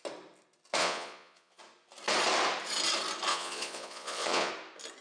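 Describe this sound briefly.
Several sharp metallic clangs of steel weld plates being handled on a steel welding table, each trailing off in a scraping rasp.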